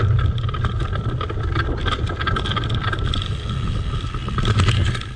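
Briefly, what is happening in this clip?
Mountain bike ridden along a rough, muddy dirt trail: steady wind buffeting on the camera microphone with tyre noise and the bike rattling and clicking over bumps.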